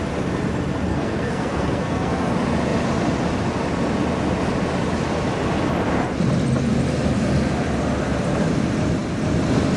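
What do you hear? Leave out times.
Road traffic heard from a moving car.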